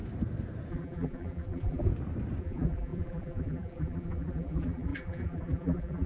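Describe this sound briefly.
Steady low rumble of a small boat on the water, its motor running, with wind buffeting the microphone.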